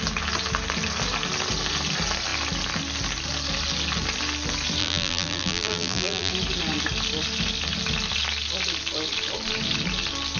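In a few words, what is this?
frying garlic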